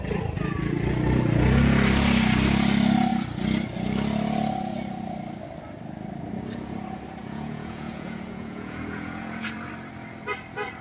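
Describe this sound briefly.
An engine vehicle, likely a motorcycle, passing by.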